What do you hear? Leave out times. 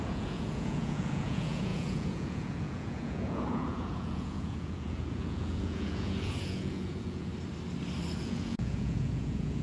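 Intercity coach buses' diesel engines running as they drive past, a deep steady hum with tyre and traffic noise.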